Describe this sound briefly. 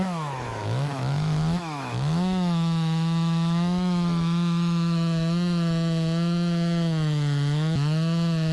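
Two-stroke chainsaw running at high revs and cutting wood, its pitch wavering as the chain loads and frees.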